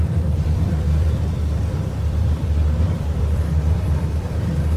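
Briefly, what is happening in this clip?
Small amusement-park ride train running along its track, heard from aboard a carriage as a steady low rumble.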